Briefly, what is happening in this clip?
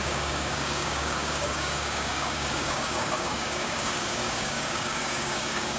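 Komatsu PC160LC hydraulic excavator's diesel engine running under load.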